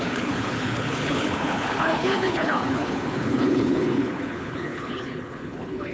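Indistinct voices calling across an outdoor ballfield, loudest about two and four seconds in, over steady low background noise.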